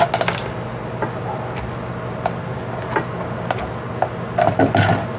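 Scattered light clicks and rattles of small parts and wires being handled, a quick cluster about half a second in and another near the end, over a faint steady hum.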